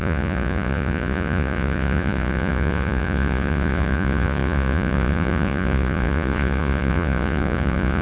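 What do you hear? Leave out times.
Worn bearing in a Toyota Hilux alternator, off the engine, hissing and grinding as its pulley is turned by hand, with scattered faint high ticks over a steady noise; the bearing is worn and the alternator needs repair.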